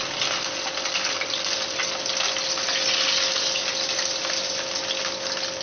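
Hot oil sizzling and crackling steadily around breaded chicken pieces deep-frying in a pan, as the finished crisp pieces are lifted out with tongs.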